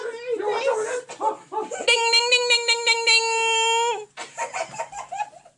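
A person's voice in a small room: unclear vocal sounds, then one long, high held shout of about two seconds that cuts off, followed by a few short vocal bits.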